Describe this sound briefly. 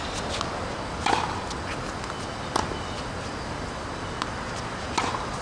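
Tennis rally: a string of sharp pops from rackets striking the ball and the ball bouncing on the hard court, six in all.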